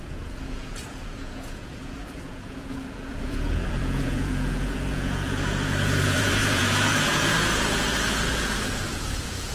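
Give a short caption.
A van drives past close by on a wet road.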